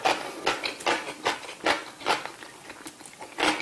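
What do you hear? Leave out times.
Close-miked chewing of mouthfuls of spicy soft-tofu stew (sundubu-jjigae), rice and grilled saury, with quick wet clicking mouth sounds coming in bursts and short lulls between them.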